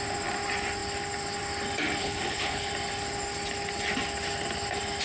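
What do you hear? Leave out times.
A handful of small clicks and rubs as a wire is worked into the rubber cable-gland seals of a plastic solar combiner box.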